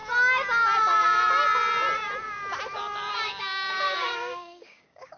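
Several young girls' voices held together in one long high call, lasting about four and a half seconds, with small steps in pitch before trailing off.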